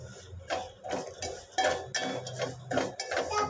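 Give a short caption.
A spoon stirring food in a metal pot, scraping and clinking against the pot's sides in quick, irregular strokes.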